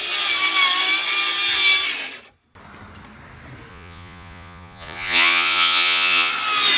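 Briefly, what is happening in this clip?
Circular saw cutting through a sanded plywood panel board, its motor whine dipping and wavering in pitch under load.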